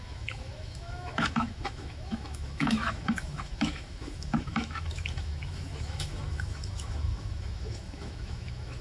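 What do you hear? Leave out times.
Metal spoon clinking against a ceramic bowl during a meal of soupy mushroom curry: sharp clinks in small clusters, about nine in all.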